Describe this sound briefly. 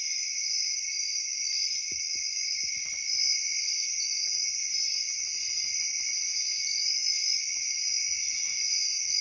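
Steady night chorus of insects, several kinds singing at once at different high pitches with a faint pulsing rhythm.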